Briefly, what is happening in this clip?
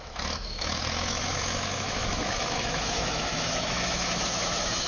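Zetor 10245 tractor's turbocharged diesel engine running under throttle.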